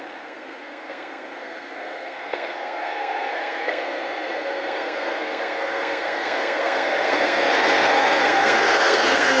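A DB class 218 diesel locomotive hauling a car-shuttle train of loaded flat wagons approaches, growing steadily louder. From about seven and a half seconds in, the wheels of the passing locomotive and wagons on the rails are loud.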